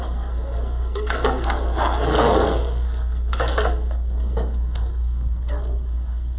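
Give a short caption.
A pull-down roller chart being handled.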